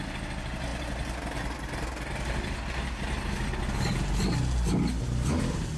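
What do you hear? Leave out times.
Toyota AE86's engine breathing through Keihin FCR flat-slide race carburettors, running steadily just after start-up as the car is backed out.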